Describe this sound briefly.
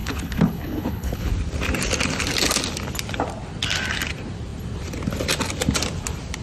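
Rustling and small clicks of a stationery craft kit being unpacked and handled.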